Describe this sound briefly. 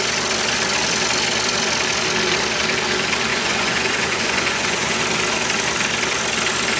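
Pegas scroll saw running steadily, its reciprocating number five reverse-tooth blade cutting through a piece of wood.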